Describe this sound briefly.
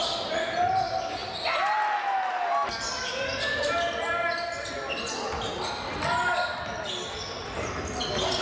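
Basketball game sound in a large echoing gym: the ball bouncing repeatedly on the hardwood court, sneakers squeaking and players and spectators calling out.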